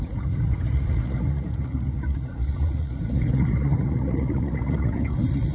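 Underwater sound from a diver's camera: a steady low rumble of water moving against the housing, with a hiss of a scuba diver's exhaled bubbles twice, about halfway through and again near the end.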